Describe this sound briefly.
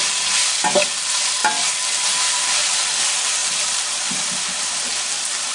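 Ridge gourd, onions and green chilies sizzling in hot mustard oil in a steel pan.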